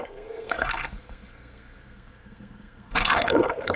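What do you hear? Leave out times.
Water splashing and gurgling in four short bursts, with quiet between them.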